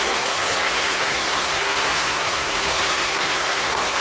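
Steady, even rushing noise like running water, with one faint click near the end.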